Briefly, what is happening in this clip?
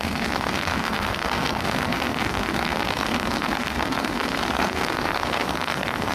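A large jet airliner passing close.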